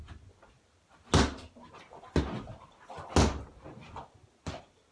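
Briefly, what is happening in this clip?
Punches and kicks landing on a freestanding punch bag: about nine sharp hits at an uneven pace, the bag knocking as it rocks on its base.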